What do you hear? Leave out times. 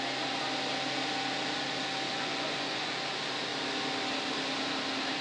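Swaraj SX-GR250 plastic granules extrusion line running: a steady motor-and-gearbox drone with a constant hum over a whirring noise.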